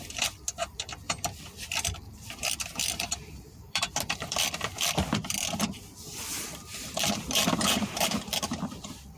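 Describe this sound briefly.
Socket ratchet clicking in long runs of rapid strokes, broken by short pauses, as it loosens the 10 mm bolts that hold an accelerator pedal to its bracket.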